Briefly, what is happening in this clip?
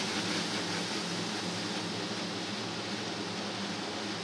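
Automatic car wash spraying water over the car, heard from inside the cabin as a steady rushing hiss over a low machine hum.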